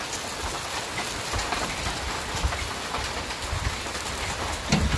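Steady rain hissing and pattering, with a few faint ticks and a dull knock near the end.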